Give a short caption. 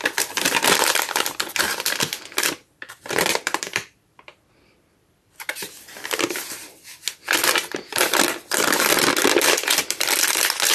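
MRE plastic and foil packaging crinkling and being torn open by hand, in irregular spells of rustling with short pauses.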